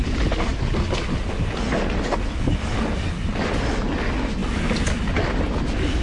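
Mountain bike rolling fast down a dirt trail, with wind buffeting the camera's microphone, a steady rumble and a few scattered clicks and knocks from the bike over bumps.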